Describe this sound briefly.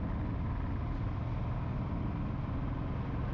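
Steady engine and road noise of a motorcycle riding through city traffic, with no pauses.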